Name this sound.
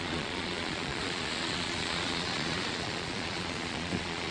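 wind and surf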